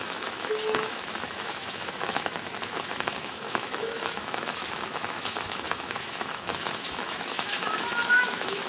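Rain falling and pattering on surfaces: a steady hiss with many small drips.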